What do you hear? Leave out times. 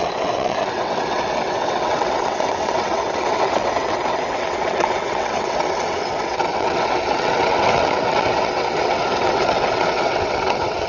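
Plastic wheels of a toy police SUV rolling along a rough concrete wall as it is pushed by hand, a continuous rattling, grinding rumble.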